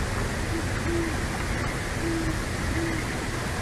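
An owl hooting: four short, low hoots spread over about two and a half seconds, over a steady background hiss.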